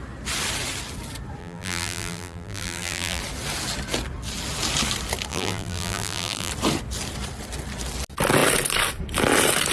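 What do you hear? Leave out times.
Slime being handled for ASMR.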